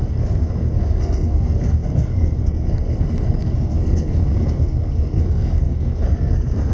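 Steady low rumble of a moving bus, its engine and road noise heard from inside the cabin; it cuts off abruptly near the end.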